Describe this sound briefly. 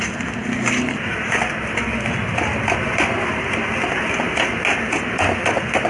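Wire whisk beating cake batter in a stainless steel bowl.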